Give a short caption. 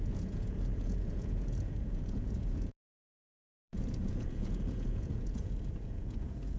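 Car driving on a snow-packed road, heard from inside the cabin: a steady low rumble of engine and tyres.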